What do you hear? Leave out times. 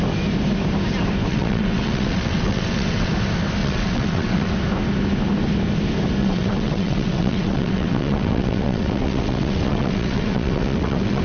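Speedboat outboard motor running steadily at speed, a constant hum under water rushing past the hull. Heavy wind buffets the microphone.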